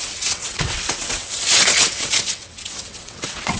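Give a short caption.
Packaging wrap being handled and pulled open by hand.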